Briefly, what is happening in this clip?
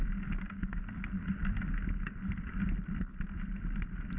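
Mountain bike ridden over a dirt and leaf-litter trail, heard through a bike-mounted action camera: a loud, steady, muffled rumble of tyres and wind, scattered with sharp clicks and knocks.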